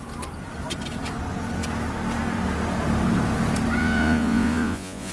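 A motor vehicle engine running close by, with a steady low hum that grows louder and then cuts off abruptly about four and a half seconds in.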